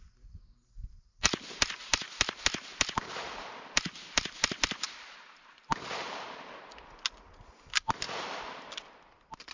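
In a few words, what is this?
rifle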